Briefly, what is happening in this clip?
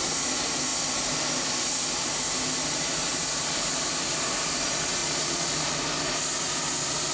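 Boeing 757-200's twin turbofan engines running at taxi thrust as the airliner rolls past, a steady high rushing whine.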